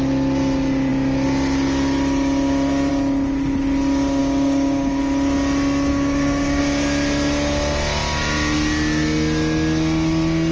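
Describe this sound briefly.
Race car engine heard from inside the car, pulling steadily up through the revs down a straight.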